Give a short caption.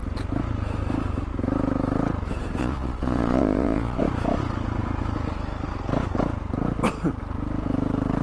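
2022 Yamaha YZ450F's single-cylinder four-stroke engine running on a dirt trail, its note rising and falling with the throttle in several short pulls.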